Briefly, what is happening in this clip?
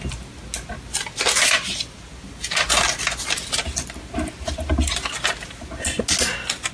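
Irregular rustling, light sliding and tapping as vinyl decal cutouts and their paper backing are handled and moved around on a painted wooden toilet seat lid, some brief and louder than others.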